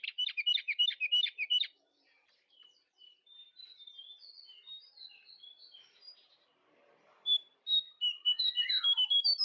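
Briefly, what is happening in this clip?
A jongkangan songbird singing: quick varied whistled notes that run into a fast, even trill.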